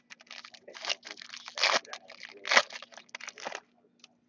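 Foil wrapper of a 2014 Topps Chrome football card pack crinkling and tearing as it is opened, a run of crackles with two louder rips near the middle.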